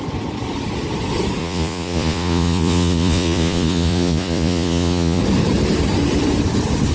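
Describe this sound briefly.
A Hitachi Intercity Express Train, two units coupled, running into the station along the platform.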